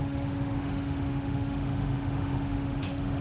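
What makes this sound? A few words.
machine hum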